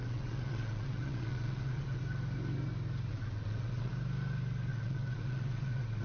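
Polaris Scrambler XP 1000 S ATV's twin-cylinder engine running at a steady speed, its pitch rising a little near the end.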